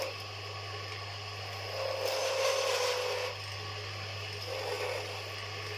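Wood lathe running with a steady low hum while a turning chisel cuts into the spinning wooden spindle in several scraping passes, the longest from about one and a half to three seconds in, with shorter cuts near the end.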